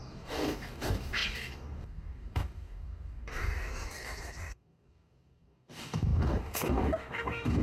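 Domestic cats meowing in short separate bursts, with a sharp click a little before the middle and about a second of silence past the middle.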